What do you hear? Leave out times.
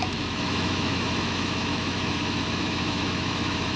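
Swaraj 855 FE and Massey Ferguson 245 tractors' diesel engines running as one tractor tries to pull the other, with its rotavator, out of deep mud.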